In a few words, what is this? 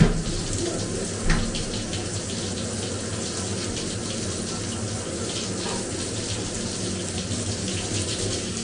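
shower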